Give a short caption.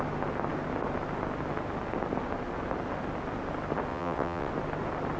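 Crackling old-film soundtrack.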